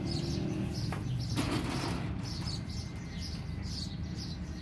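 Plastic bag rustling with two sharp clicks a little over half a second in, over a steady low hum.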